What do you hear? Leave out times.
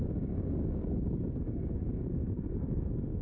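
Onboard sound of a Caterham Seven racing, with its open cockpit: the engine at full effort, its pitch rising under acceleration and dropping at gear changes several times, under heavy wind noise on the microphone.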